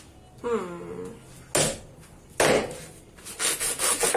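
Serrated knife sawing through the base of an ear of fresh corn against a wooden cutting board, to free the husks. Two sharp knocks come first, then a quick run of rasping sawing strokes near the end.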